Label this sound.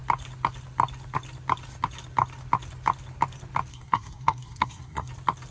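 horse hooves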